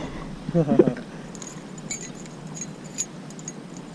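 Metal blades of a spinnerbait clinking and jingling in light, irregular ticks while a hooked wolf fish hangs from the lure and is worked off it by hand. A brief voice sounds about a second in.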